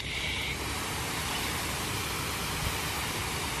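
Garden hose spray nozzle spraying water onto a lawn: a steady hiss of spray that cuts off suddenly near the end.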